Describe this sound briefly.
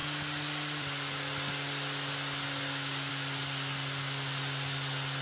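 Power tool spinning a wire wheel brush against the rusty iron head of a hatchet: a steady motor hum under a harsh scraping hiss as the rust is scrubbed off.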